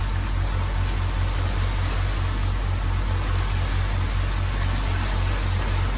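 Twin Volvo Penta TAMD70C marine diesels running at slow cruising speed, a steady low drone that pulses several times a second, with the propeller wash churning in the wake.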